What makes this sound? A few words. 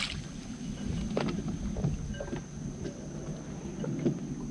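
water splash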